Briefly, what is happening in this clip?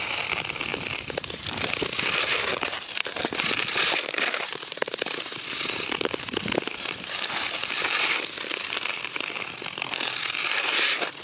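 Hockey skate blades scraping and carving on rink ice, picked up close: a continuous crunchy scrape dense with sharp crackles as the blades push and glide.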